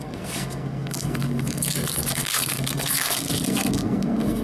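Foil trading-card pack wrapper being crinkled and crushed by hand, a dense crackling that is loudest about midway through.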